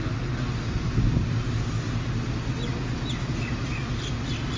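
ZCU-20 diesel-electric locomotive's engine idling with a steady low hum at the platform.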